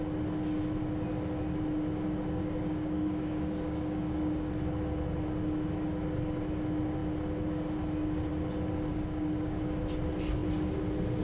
Wearmouth Bridge, Sunderland, UK - Bus journey into Sunderland City Centre
Travelling on a the Number 4 Bus into Sunderland City Centre. Leaving from the Northside of the Rive Wear ending up in John Street, Sunderland.
The original source recording has been processed, looped, layered and manipulated to show a more exciting, alternative way of experiencing the normal mundane way of travel, while still keeping the integrity and authenticity of the first captured recording.